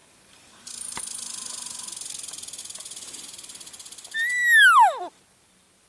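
Elk cow calls: a loud, high mew sliding steeply down in pitch about two-thirds of the way through, and a second mew starting near the end. Before them, a softer raspy high buzz lasts about three seconds.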